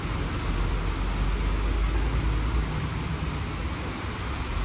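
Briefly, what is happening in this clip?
High-pressure water jets of a WashTec SoftCare² Pro rollover car wash spraying the car at 40 bar in the contour high-pressure pass.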